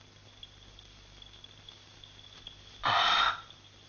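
A person's heavy sigh: one loud breath of about half a second, near the end, over a faint steady high tone.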